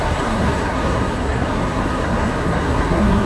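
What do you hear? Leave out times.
Electric brushless motor (Sunnysky 2820, 920 kV) spinning an 11x7 propeller on a Skyhunter RC plane in flight.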